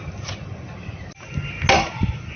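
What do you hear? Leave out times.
Knife chopping on a wooden cutting board: a quiet start.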